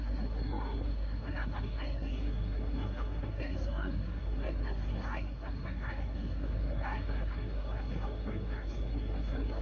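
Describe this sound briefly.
Helicopter engine and rotor noise heard inside the cabin in flight: a loud, steady low drone with steady whining tones above it.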